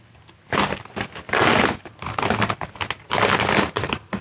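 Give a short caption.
Plastic sacks crinkling and potting soil rustling as soil is scooped with a small plastic scoop into plastic bags used as planting pots.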